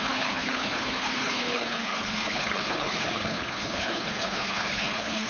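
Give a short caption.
Backhoe engine running steadily as the operator works the bucket.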